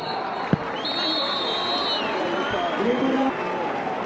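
Referee's whistle blowing for full time: a short blast that ends just after the start, then a longer blast of about a second starting a second in, over steady stadium crowd noise. A single sharp knock comes just before the second blast.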